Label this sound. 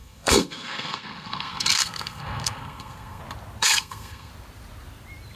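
shotgun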